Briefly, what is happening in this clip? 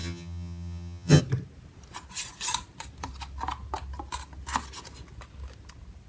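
Plastic paint cups being handled and set down on a table: a few soft knocks.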